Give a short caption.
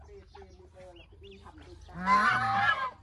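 Domestic geese honking: loud, harsh calls that come in bursts of several honks at a time, with short lulls between the bursts.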